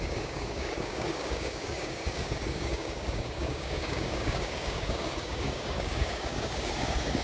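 Small waves washing steadily onto a sandy beach, with wind buffeting the microphone.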